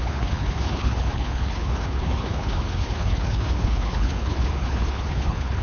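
Steady outdoor noise: an even rushing hiss over a low, fluctuating rumble, with no distinct events.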